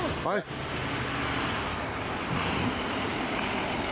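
A road vehicle driving by close on the street, a steady engine and tyre noise that sets in about a second in and holds level.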